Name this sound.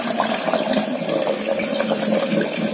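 water pouring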